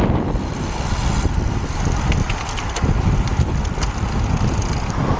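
Wind rushing over the microphone of a camera worn by a cyclist riding a road bicycle: a loud, steady low rumble.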